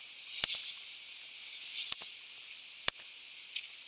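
Remington Airacobra .177 PCP air rifle fired shot after shot through its magazine: four sharp cracks about a second apart, some with a short hiss around them.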